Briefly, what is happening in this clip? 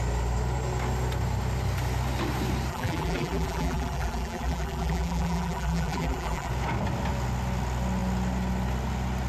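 Kobelco SK09 excavator's diesel engine running steadily while it digs.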